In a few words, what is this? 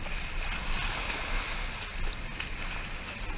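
ocean surf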